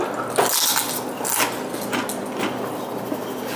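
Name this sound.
chewing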